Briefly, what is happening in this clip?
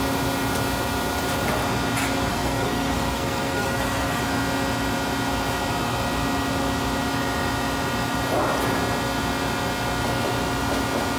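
Steady machine hum from a Mitsubishi Diamond 3000LX sheetfed offset press, with a few sharp clicks and knocks scattered through.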